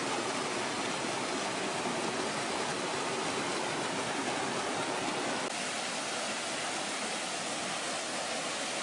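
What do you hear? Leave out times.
Mountain stream and waterfall rushing and splashing over rocks in a steady roar of water. The tone of the water changes abruptly a few times as the view switches from one cascade to another.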